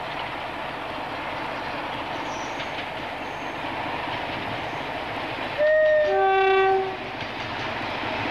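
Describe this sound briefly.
Class 47 diesel locomotive approaching under power, its engine growing louder.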